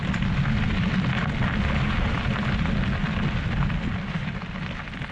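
Wind buffeting the camera's microphone with a heavy low rumble while riding a mountain bike along a dry dirt trail, with scattered ticks and crunches from the tyres on gravel. It grows quieter near the end.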